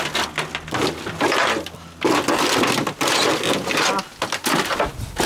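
Junk of old wooden boards and corrugated metal sheeting being pulled and shifted by hand, in a series of irregular clattering, scraping crashes.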